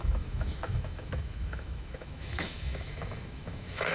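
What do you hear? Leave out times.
Ball rolling around the channel of a plastic circular track toy: a few light taps.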